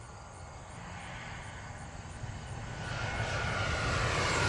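Jet airliner approaching low overhead, its engine noise growing steadily louder. A high whine comes in about three seconds in.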